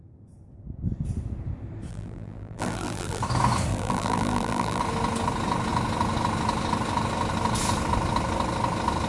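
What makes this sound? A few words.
truck engine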